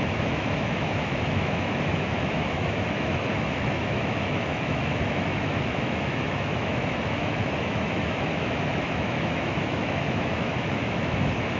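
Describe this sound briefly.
Flood water discharging through an open spillway gate of Srisailam Dam and crashing into the river below, a steady, unbroken rush of water and spray.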